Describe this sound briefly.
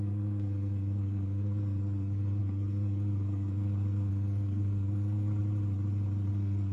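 Audi R8's 4.2-litre V8 idling after a cold start through an Armytrix aftermarket exhaust with its valves open: a loud, steady idle.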